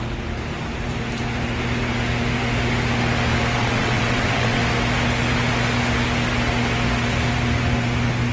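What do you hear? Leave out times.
Electric floor fans running.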